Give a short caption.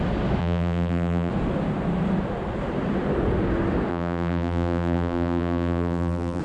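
Steady rumble of engine, tyre and wind noise from a vehicle moving through slow highway traffic.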